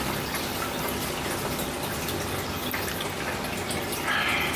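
Water running and trickling steadily in an aquarium tank with a circulation pump, briefly louder near the end.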